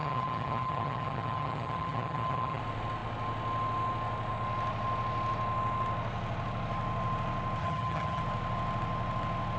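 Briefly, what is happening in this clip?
Washing machine running on its replaced motor capacitor.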